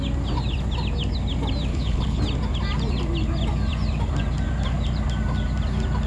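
A JCB tracked excavator's diesel engine running steadily at idle, a low even hum. Over it, rapid high chirps, each falling in pitch, come about four or five a second from birds.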